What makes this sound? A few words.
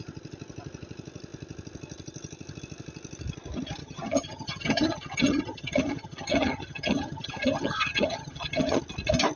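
hand pump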